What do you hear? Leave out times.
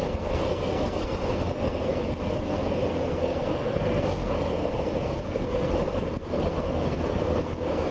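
Steady on-board engine and road noise from a vehicle cruising along an asphalt road. It has a constant drone and an even rush, with a few brief light knocks.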